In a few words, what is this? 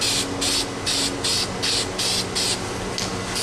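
spray can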